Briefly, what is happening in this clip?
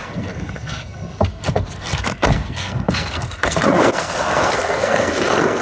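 Skateboard wheels rolling over smooth concrete, the rumble rising and falling, broken by repeated sharp clacks of the board popping and landing.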